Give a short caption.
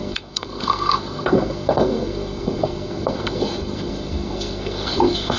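Irregular small scrapes, taps and knocks against a small plastic keeping case.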